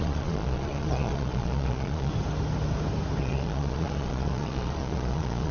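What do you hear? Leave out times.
City bus running steadily with engine hum and road noise, a constant low drone throughout.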